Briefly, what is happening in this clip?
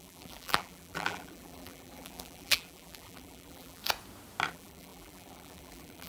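Lemon peel being torn and snapped off a whole lemon by hand, piece by piece: irregular crisp snaps and tearing clicks, sometimes several in a quick run, heard up close.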